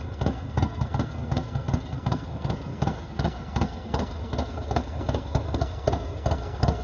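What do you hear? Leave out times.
Stage 2 Harley-Davidson Milwaukee-Eight 117 V-twin engine on a Low Rider S being started.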